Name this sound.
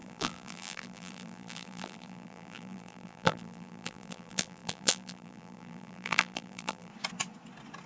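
plastic sprue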